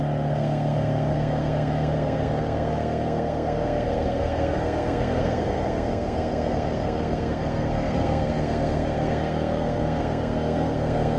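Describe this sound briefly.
Yamaha Grizzly 600 ATV's single-cylinder four-stroke engine running under way, heard from the rider's seat.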